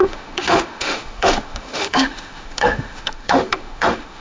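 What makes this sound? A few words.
machete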